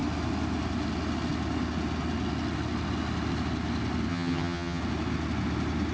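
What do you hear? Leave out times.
Heavy diesel construction machinery running steadily with a deep engine hum over broad mechanical noise.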